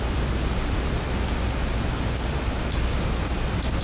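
Computer mouse button clicking: a quick cluster of clicks at the start, then single clicks about half a second apart, and another quick cluster near the end, over a faint low hum.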